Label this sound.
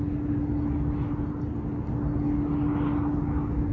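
crow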